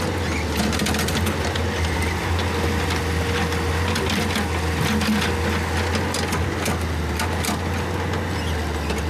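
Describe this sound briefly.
Hydraulic excavator's diesel engine running steadily with a steady whine while it loads dirt into a dump truck.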